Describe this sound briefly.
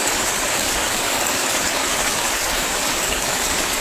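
Steady rainfall.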